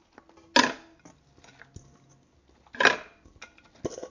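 Stainless steel mixing bowl and glass meal-prep dish clanking together as a thick oat mixture is scraped out of the bowl: three sharp clanks with a brief ring, about a second in, at three seconds and just after four, with softer scrapes and clicks between.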